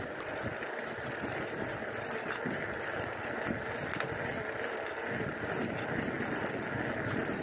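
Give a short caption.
Bicycle riding along a street: steady rush of tyres rolling on pavement and air moving past.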